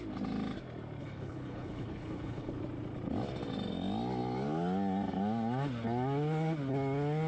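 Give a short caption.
Two-stroke dirt bike engine revving up and falling off again and again as the throttle opens and closes on a trail ride.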